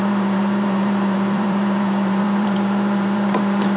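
Steady low electrical hum over faint hiss from the recording chain, with a few faint clicks in the second half.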